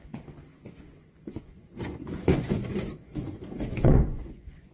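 Rustling and small knocks from a phone being carried by hand, with one loud, deep thump about four seconds in, like a door or cupboard knocking shut.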